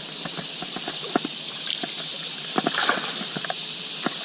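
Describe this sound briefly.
Scattered light knocks and clicks of gear and paddle being handled against a plastic kayak, irregular and uneven, over a steady background hiss.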